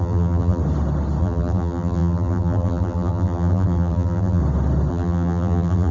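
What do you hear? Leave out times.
Steady low rumble of a motor vehicle running, with a few faint clicks.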